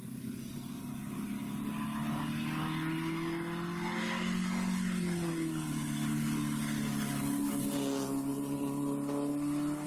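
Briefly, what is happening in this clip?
Citroen C2 rally car engine revving hard through the gears, its pitch climbing and dropping with each gear change and lift.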